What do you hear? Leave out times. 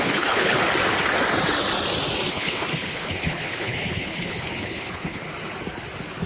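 A small stream running over rocks, a steady rush of water.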